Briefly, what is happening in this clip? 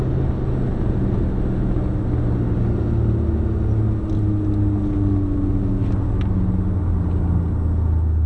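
Vauxhall VXR car engine revving hard at full throttle on a drag-strip run.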